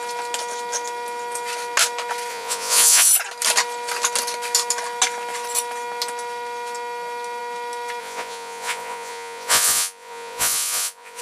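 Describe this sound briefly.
MIG welder laying short tack welds on steel.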